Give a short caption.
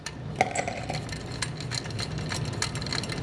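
Ratchet wrench clicking rapidly and unevenly as a half-inch socket backs out the cylinder head bolts on a small engine.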